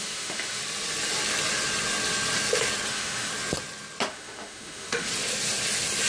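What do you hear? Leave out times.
Onions, garlic and ginger frying in hot oil in a karai, sizzling steadily while a wooden spoon stirs and scrapes the pan.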